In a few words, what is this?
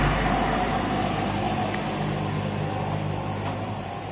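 engine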